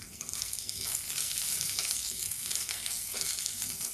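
Asparagus and carrot slices sizzling in hot oil in a frying pan over medium-high heat while chopsticks turn them. The sizzle is softer at first and grows a little louder after about a second.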